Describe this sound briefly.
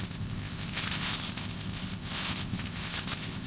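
Dry bamboo leaf litter crackling and crunching in irregular bursts as it is stirred and pressed, with a steady low hum underneath.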